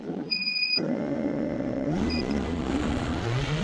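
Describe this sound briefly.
Two long high-pitched beeps from the FPV quadcopter's ESCs.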